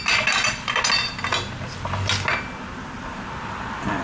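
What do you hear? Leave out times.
Steel pallet-buster bar clanking and knocking against a wooden pallet as its forks pry up the deck boards.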